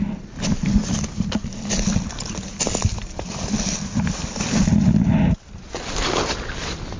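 Saw palmetto fronds and brush rustling and scraping against a hiker pushing through dense undergrowth, over a low rumble of the handheld camera rubbing and jostling. The sound breaks off sharply about five and a half seconds in and then picks up again.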